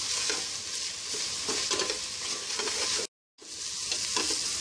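Chopped chicken, shredded cabbage and grated carrot frying in hot oil in a pot, sizzling steadily as a metal spoon stirs them. The sound cuts out for a moment a little over three seconds in.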